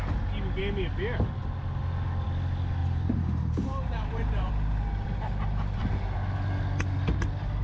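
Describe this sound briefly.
Compact farm tractor's diesel engine running steadily with a deep hum as its front loader lifts a bucket of topsoil.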